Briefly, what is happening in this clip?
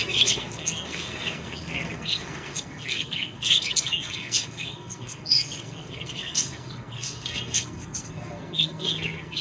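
Budgerigar chicks in a nest pot making irregular short scratchy rustles and chirps as they shuffle and flutter about on the bedding, over a steady low hum.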